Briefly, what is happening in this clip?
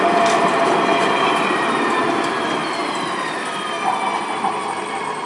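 Alstom Citadis 305 steel-wheeled tram passing close by.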